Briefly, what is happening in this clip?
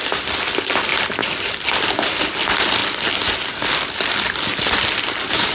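Thin plastic bag crinkling and rustling as hands tear into and rummage through plastic wrapping.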